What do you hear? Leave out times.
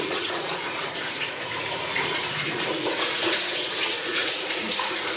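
Water poured from a mug over long hair, splashing and streaming down steadily.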